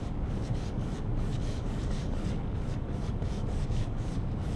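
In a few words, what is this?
paintbrush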